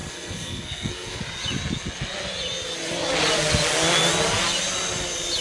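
Homebrew H-frame quadcopter's motors and propellers buzzing in flight, growing louder from about three seconds in, the pitch shifting as the throttle changes.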